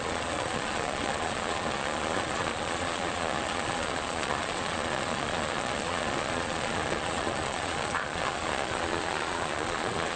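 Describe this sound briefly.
GIPO R131C tracked mobile impact crusher running under load: a steady, dense rattle and rumble of rock being crushed and crushed stone pouring off the discharge conveyor, with a faint steady hum underneath.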